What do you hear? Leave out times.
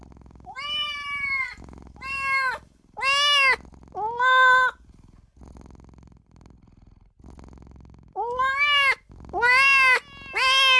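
Young kitten meowing.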